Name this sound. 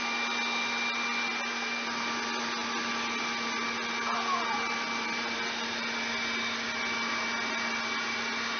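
electric motor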